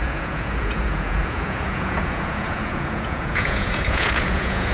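Steady background noise, then from about three and a half seconds in a socket ratchet clicking as it works on the automatic transmission oil pan bolts.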